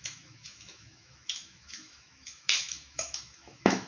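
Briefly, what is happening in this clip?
Eating sounds of people eating with their hands: chewing and mouth clicks, heard as scattered short sharp sounds.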